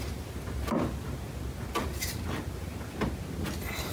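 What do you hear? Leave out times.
Three soft taps as a flexible mud flap is pressed against the car's wheel-arch edge to mark the bolt position.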